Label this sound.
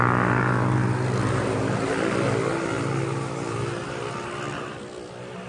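vehicle engine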